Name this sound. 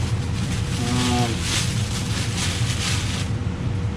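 paper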